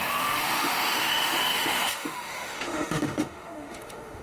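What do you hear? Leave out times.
Handheld heat gun switched on briefly to soften adhesive.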